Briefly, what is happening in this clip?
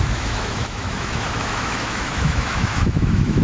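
Fast-flowing river rushing over stones, with wind buffeting the microphone.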